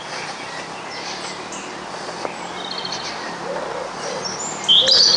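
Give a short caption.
Woodland birdsong: several small birds chirping and singing in short high phrases.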